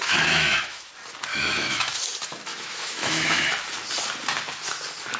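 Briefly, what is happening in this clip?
Golden Retriever puppies play-fighting at close range: several short bursts of puppy vocal noise, with scuffling and small clicks between them.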